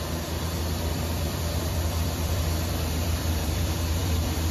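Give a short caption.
Powered-up Mazak VCC-5X 20K five-axis machining center humming steadily, with a few fixed tones.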